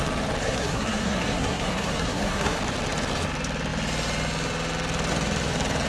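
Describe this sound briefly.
Skid-steer loader's diesel engine running steadily under load, driving a homemade stump grinder disc that is cutting into a stump and throwing wood chips, heard from inside the cab.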